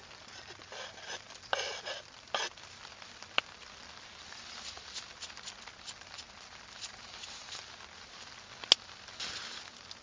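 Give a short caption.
Camp food prep with a plastic shaker bottle.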